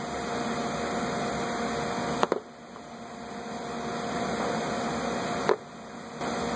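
Steady hiss of workshop background noise with a faint hum, slowly swelling and dropping off suddenly twice, with a light click about two seconds in.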